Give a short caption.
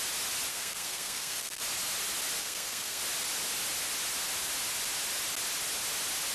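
Steady, loud hiss of narrow-FM static from an RTL-SDR receiver tuned to the International Space Station's 145.8 MHz amateur radio downlink, with no voice on the channel.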